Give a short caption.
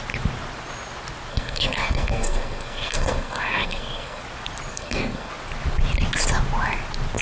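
A woman whispering close to the microphone in short, breathy phrases, with a few small clicks between them.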